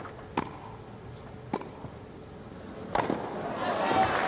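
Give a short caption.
Tennis ball struck by rackets on a grass court.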